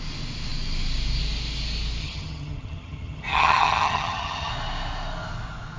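A woman's slow, audible yoga breathing while she holds a forward fold: a long soft breath, then a louder, fuller breath starting about three seconds in.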